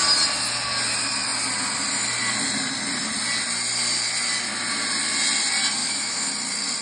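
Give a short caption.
Benchtop table saw starting up suddenly and ripping a thin strip off an old weathered 4x4 post, the blade whining under the cut.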